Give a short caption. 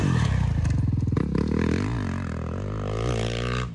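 Dirt bike engines revving around a motocross track, the engine note climbing and falling repeatedly as the riders accelerate and shift. Under it a nearby motorcycle engine idles steadily.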